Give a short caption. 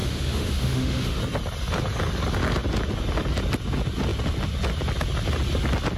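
Wind buffeting the microphone in a loud, steady rumble while riding a moving chairlift, with small crackles running through it.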